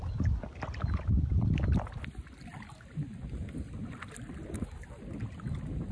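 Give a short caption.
Small waves lapping and splashing against the hull of an Intex Challenger K1 inflatable kayak, in irregular little slaps.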